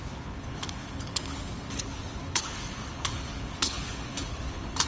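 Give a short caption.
Ceremonial rifle drill by an honor guard: a series of sharp, separate clacks as the bayonet-fixed rifles are slapped, spun and caught in unison.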